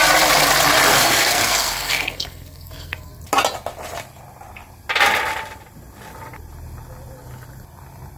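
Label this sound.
running water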